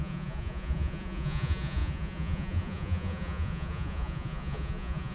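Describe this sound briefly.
Duramax turbodiesel pickup engine running at low revs as the truck crawls over a dirt forest trail, with a steady low drone that swells under load a few times.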